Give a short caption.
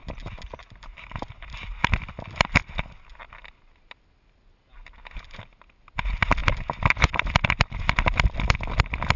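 A GoPro strapped to a dog's back, jostling and buffeted by wind as the dog runs over grass, with rapid knocks from its footfalls and the camera mount.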